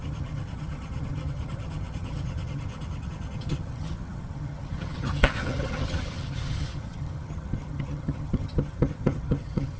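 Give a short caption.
Faber-Castell Polychromos coloured pencil scratching on paper in many quick short strokes as fine fur lines are drawn.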